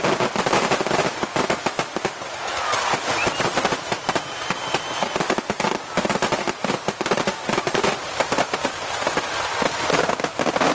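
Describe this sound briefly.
A continuous barrage of fireworks.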